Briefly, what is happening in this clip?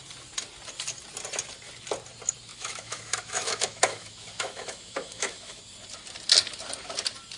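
Nylon fuel lines in corrugated plastic loom being fed along a truck's frame: irregular clicking, tapping and scraping as the plastic rubs and knocks against the metal underbody.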